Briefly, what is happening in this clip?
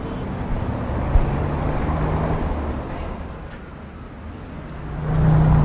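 Street traffic.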